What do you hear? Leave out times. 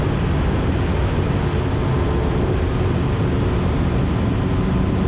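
Honda 400X's parallel-twin engine running steadily while riding, with loud wind rush on the microphone.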